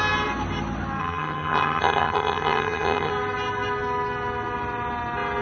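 Car horns honking from passing parade cars: several horns held down together in long, overlapping steady tones, one joining about one and a half seconds in.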